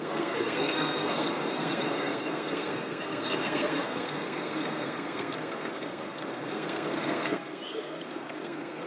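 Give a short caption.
Steady high-pitched whine of the electric motors and hydraulic pumps of radio-controlled model construction machines at work, with scattered small ticks, over the hubbub of a crowd.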